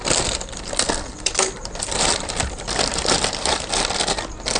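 Plastic courier mailer bag crinkling and rustling as it is cut open and handled, with a few sharp crackles.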